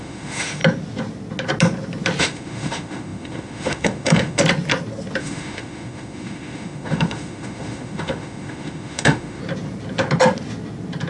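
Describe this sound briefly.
Large screwdriver jammed in the keyway of a Cyberlock puck-lock cylinder held in a steel bench vise, being twisted and levered to force the cylinder round: scattered metal clicks, knocks and short scrapes.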